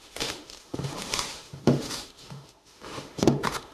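Holographic foil wrap being torn off a trading card box and crumpled, heard as a few separate sharp crackling rustles.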